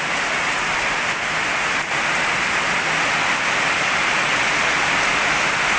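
Heavy rain pouring steadily, an even hiss with no breaks.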